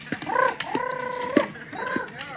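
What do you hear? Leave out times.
Indistinct voices talking, mixed with frequent short crackles and rustles of dry reeds being trodden and pushed through.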